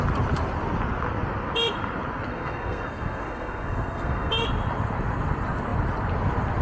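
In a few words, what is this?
vehicle horn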